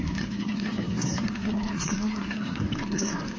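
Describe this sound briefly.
Small boat motor running steadily with its propeller set shallow, churning and splashing at the water's surface.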